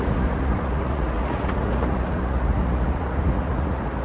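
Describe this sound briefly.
Steady low outdoor rumble with no distinct events.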